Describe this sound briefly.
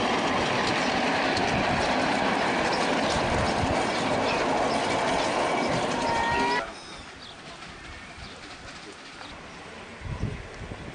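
Small-gauge live-steam locomotive hauling ride-on passenger cars along the track.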